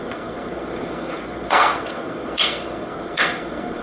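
Three sharp hand clicks, the first about one and a half seconds in and the rest just under a second apart.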